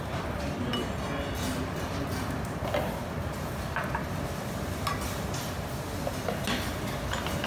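Light clinks and knocks of tableware: a serving utensil against a black pot, a ceramic rice bowl set down on the steel counter and the pot's lid put on. There are about half a dozen separate clicks, starting about two and a half seconds in, with the sharpest near the end, over a steady low room hum.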